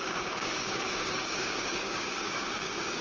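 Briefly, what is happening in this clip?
Countertop blender motor running steadily with a whirring whine, puréeing a thick marinade of scallions, habaneros, onion, spices and liquids.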